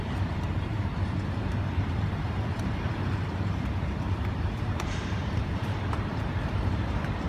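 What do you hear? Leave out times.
Steady background hum and noise with a low, even drone; no distinct events stand out.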